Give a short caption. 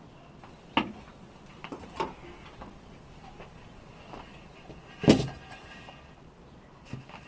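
Scattered knocks and clunks of stainless steel bowls being handled and set down on an earthen floor.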